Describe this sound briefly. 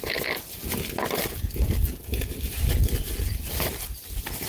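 Plastic food wrapping being slit with a knife and peeled off, crinkling and tearing in short, scattered bursts, with small clicks of the knife and plastic against a plastic plate.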